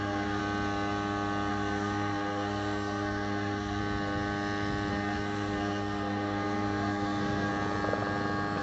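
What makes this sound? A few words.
helicopter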